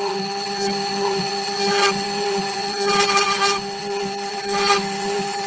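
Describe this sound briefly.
CNC router spindle running with a steady whine while a small end mill carves a blue plastic block.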